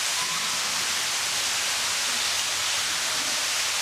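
A steady rushing hiss.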